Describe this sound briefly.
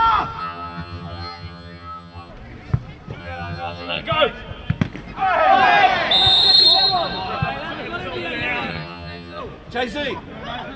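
Footballers shouting to one another across an open pitch.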